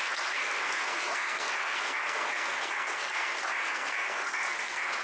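A roomful of people applauding, a steady dense clatter of many hands clapping.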